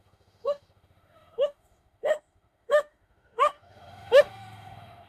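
A dog barking at arriving visitors: six short barks spaced under a second apart, the last, about four seconds in, the loudest.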